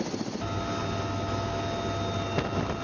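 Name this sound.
machine gun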